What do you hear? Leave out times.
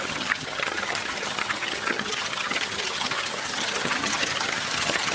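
Steady rushing, rain-like noise.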